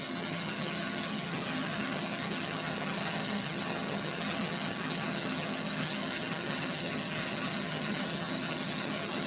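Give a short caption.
Tap water rushing through a metal pipe whose mouth is underwater in a steel sink.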